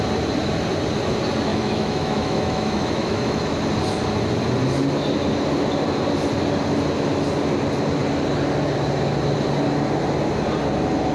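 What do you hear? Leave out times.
A locomotive coupled to the train runs steadily close by.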